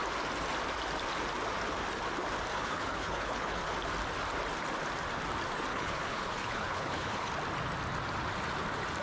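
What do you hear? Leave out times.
Shallow stream water running steadily over a rocky riffle, an even rushing sound.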